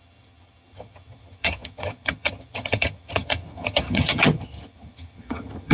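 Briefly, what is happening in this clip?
Footsteps and rustling through dry grass with knocks from the handheld phone.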